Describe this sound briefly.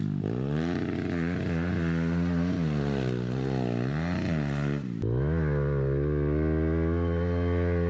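Small pit bike engine revving up and down over and over as it is ridden around a dirt track.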